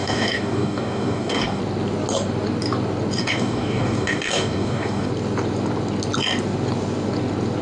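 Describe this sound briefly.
Eating sounds: a fork clicking and scraping against a plate and chewing, in short scattered ticks over a steady low hum.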